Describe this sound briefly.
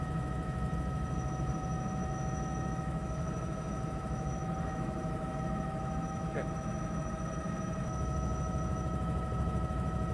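Helicopter in flight, heard from inside the cabin: a steady low rotor rumble under a constant turbine whine.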